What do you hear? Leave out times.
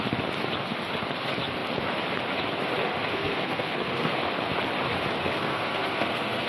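Heavy rain falling steadily on an umbrella held overhead and on the wet concrete lane, a dense, even patter that eases slightly in the later part.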